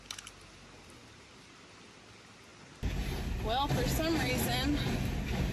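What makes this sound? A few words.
ambience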